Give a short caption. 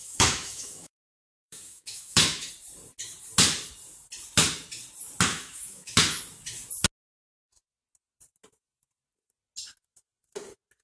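Basketball dribbled on a concrete garage floor.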